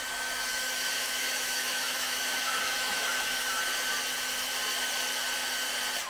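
Panasonic hair dryer running steadily on its heat setting, a rush of air with a thin steady whine, blowing on a phone's camera glass to loosen it. It stops abruptly about five and a half seconds in.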